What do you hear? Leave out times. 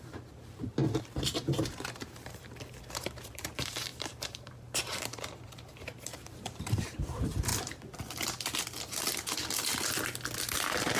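Crinkly foil wrapper of a 2020 Mosaic NFL trading-card pack being handled and torn open.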